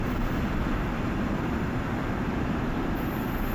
Köln West, freight train
freight train at night, station köln west. these trains can be heard all night in this area.